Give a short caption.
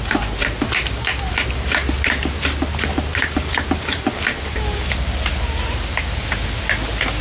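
A knife chopping watermelon flesh inside a stainless steel bowl, a dense run of clicks and dull thuds. After a pause a spoon mashes the chopped flesh in the bowl.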